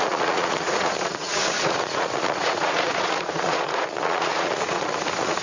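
Strong wind buffeting the microphone on a boat out on open water, a loud, steady rushing.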